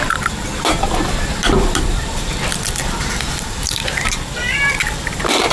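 Duck eggs being cracked one after another into a metal bowl: sharp shell cracks and taps at irregular intervals, with the wet drop of egg into the bowl.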